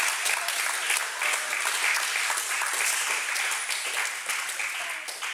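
Applause, many hands clapping for a won point at table tennis, with a few voices mixed in; it cuts off abruptly about five and a half seconds in.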